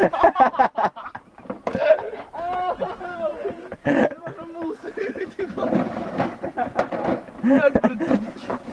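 Several young men laughing and calling out, without clear words, mixed with short clicks and knocks.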